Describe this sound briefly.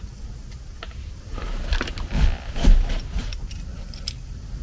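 A new brass thermal expansion valve and its coiled copper capillary tubing being handled: scattered light metallic clicks and rustling.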